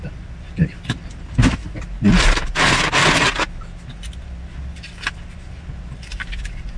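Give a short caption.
Loose plastic Lego bricks clattering and scraping as a hand rummages through a plastic storage bin.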